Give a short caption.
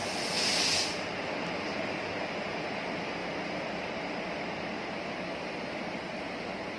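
Indian Railways electric locomotive and its coaches rolling slowly past on departure: a steady rumble of wheels and running gear.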